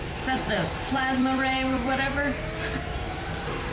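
Soundtrack of a televised superhero fight scene: a steady rushing noise under long, strained yells.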